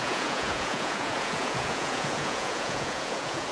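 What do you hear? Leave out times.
Shallow mountain stream rushing over rocks: a loud, steady watery rush.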